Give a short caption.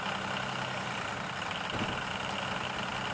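Tractor engine running steadily.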